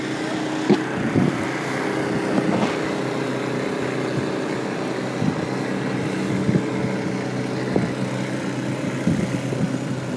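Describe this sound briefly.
A steady motor drone, with a few short sharp knocks.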